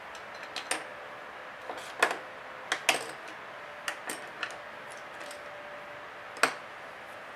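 Irregular small clicks and taps of hand tools or small parts being handled on a work surface, about nine in all, the loudest a little after two seconds, at about three seconds and at about six and a half seconds.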